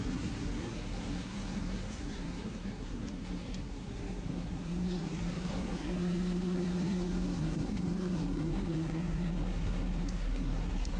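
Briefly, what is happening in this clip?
Steady low rumble of motor vehicle engines, with a drone that drifts up and down in pitch and swells a few times, and a few faint clicks.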